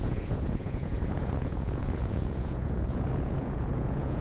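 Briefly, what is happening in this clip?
Small multirotor drone's motors and propellers humming steadily in flight, with wind rushing over the microphone.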